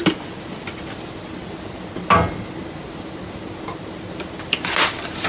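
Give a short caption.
Kitchen items set down one by one on a counter, among them a plastic bottle and a small stainless steel bowl: scattered light knocks and clinks.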